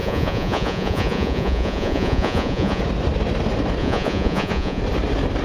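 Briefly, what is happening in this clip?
Freight cars of a long mixed train rolling steadily past at close range: a continuous rumble of steel wheels on rail, with the clickety-clack of wheels over the rail joints.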